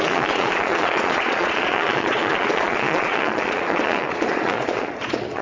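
Audience applauding, a steady dense clapping that fades away in the last second.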